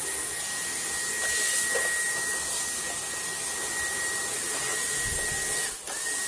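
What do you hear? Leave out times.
Scattered knocks and clicks of handling.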